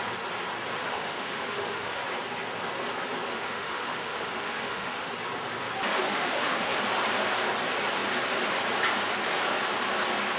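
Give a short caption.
Steady rushing noise.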